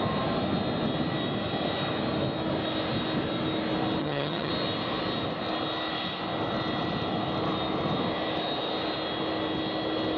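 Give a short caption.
Royal Australian Air Force Airbus A330 MRTT's jet engines running as the tanker rolls along the runway and taxis.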